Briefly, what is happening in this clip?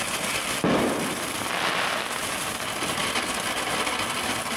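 Firework fountain spraying sparks.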